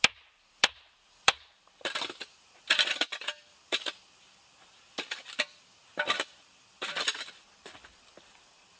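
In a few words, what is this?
stone tapping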